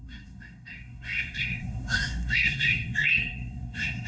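An animal's short, high squeaky calls: about eight of them, each falling in pitch, starting about a second in and getting louder toward the end, over a faint steady hum.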